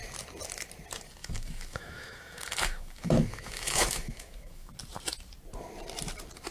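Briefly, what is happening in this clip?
A foil trading-card pack wrapper torn open and crumpled: a string of crinkly rips and rustles.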